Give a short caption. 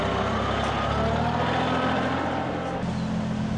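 An engine running.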